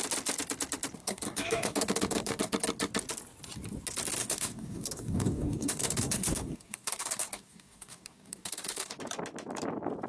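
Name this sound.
bamboo knocking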